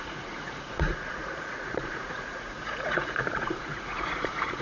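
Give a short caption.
Lake water lapping and sloshing against a camera held at the water's surface.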